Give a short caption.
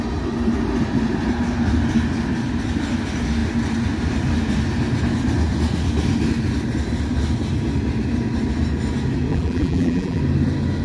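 Freight train of covered hoppers and tank cars rolling past at speed: steel wheels on rail making a steady rolling noise, with a constant low hum running under it.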